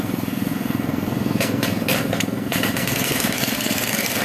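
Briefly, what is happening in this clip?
An engine running steadily.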